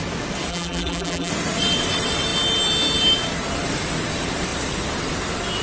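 Traffic noise from engines in slow, congested street traffic. About two seconds in, a high-pitched tone sounds for about a second and a half.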